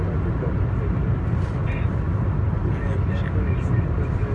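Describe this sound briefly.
Steady low road and engine rumble inside a moving car's cabin, with faint talk-radio voices underneath.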